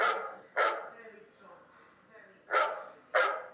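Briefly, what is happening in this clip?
A dog barking in three groups of four sharp barks.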